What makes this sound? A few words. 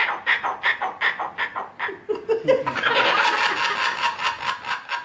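laughter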